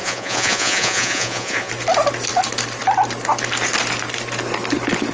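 Maltipoo puppies scrambling over newspaper, the paper rustling and crinkling under their paws with quick pattering clicks. About one and a half seconds in, a puppy gives four short high squeaks.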